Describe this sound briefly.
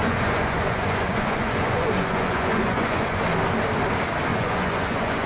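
Turmeric-and-salt-coated hard-boiled eggs frying in hot oil in an aluminium kadai, a steady sizzling hiss.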